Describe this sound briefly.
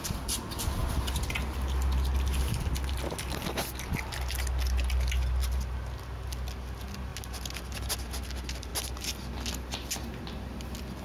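A European badger moving about and feeding on paving slabs: scattered small clicks and taps from its claws and mouth.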